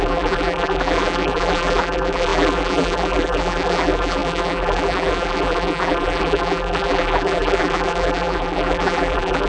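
Fast-flowing forest stream rushing steadily over rocks, an even, unbroken water noise.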